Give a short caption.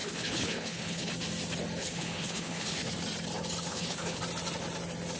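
Pressure-washer wand spraying hot water over a diesel engine: a continuous loud hiss of spray, with a steady low engine hum underneath.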